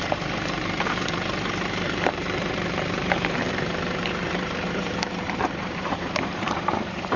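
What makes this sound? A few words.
SUV engine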